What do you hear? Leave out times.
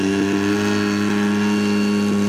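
Radio-controlled Aeroworks Extra 260 model aerobatic plane running at full throttle for its takeoff run and climb: a steady, high engine-and-propeller drone.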